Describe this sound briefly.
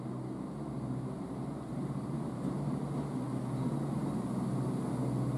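ScotRail diesel multiple unit, led by a Class 170 Turbostar, running into a station platform. The low drone of its underfloor diesel engines grows steadily louder as the train comes alongside.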